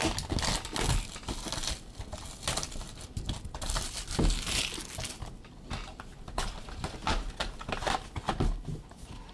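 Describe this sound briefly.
Trading-card pack wrappers being torn open and crinkled by hand: an irregular run of rustling, crackling and sharp clicks, with several longer tearing rustles.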